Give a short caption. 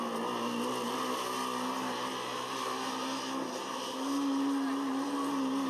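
Formula Student race car's combustion engine running under throttle on a cone course.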